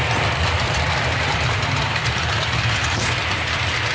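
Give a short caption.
OO gauge model trains, Hornby class 395 and Bachmann class 411 electric multiple units, running around the layout: a steady hum of the small electric motors and the rumble of wheels on the track.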